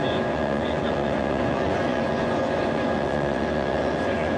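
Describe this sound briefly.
Cabin noise of an Airbus A320 in its climb after takeoff: the jet engines and rushing air give a steady, loud drone with several steady whining tones from the engines laid over it.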